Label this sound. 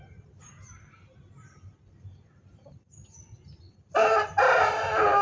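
rooster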